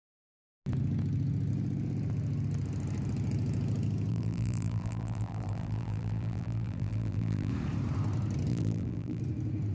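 Motorcycle engines running close by, starting abruptly about a second in and staying loud and steady as the bikes idle and pull away.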